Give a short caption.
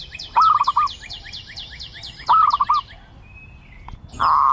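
Zebra dove calling.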